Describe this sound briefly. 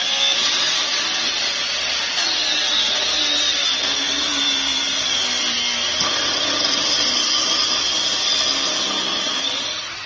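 Angle grinder with a cutting disc cutting through the steel wire and frame of a chain link fence panel: a steady high motor whine that wavers as the disc bites.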